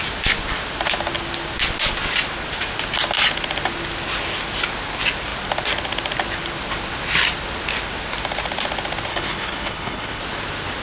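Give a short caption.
Pages of a paper art journal, primed with gesso and painted, being turned by hand.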